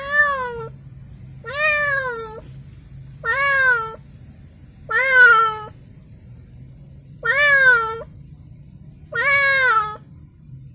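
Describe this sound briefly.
A Persian-cross domestic cat meowing over and over.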